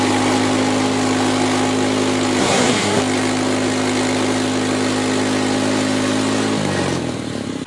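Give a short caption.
Machinery running, in separate clips. First a dense clatter of knocks, with split firewood tumbling through the grate of a firewood processor.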